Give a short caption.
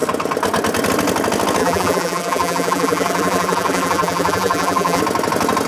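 Small rope-start engine of a homemade tractor running steadily while the tractor is driven, with a rapid, even chugging.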